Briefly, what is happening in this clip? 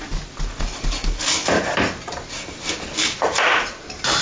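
Chef's knife chopping carrots on a wooden cutting board: irregular knocks of the blade through the carrot onto the board.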